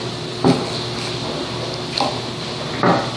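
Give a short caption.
Kitchen knife chopping through rhubarb stalks and knocking on a wooden butcher-block cutting board, four uneven chops.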